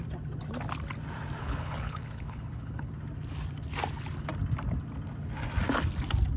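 Hands sloshing and splashing in shallow muddy water, with wet squelches of mud. Near the end the splashing gets louder and busier as a plastic bucket is pushed down into the puddle.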